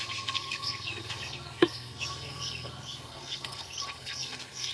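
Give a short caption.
Ducklings peeping.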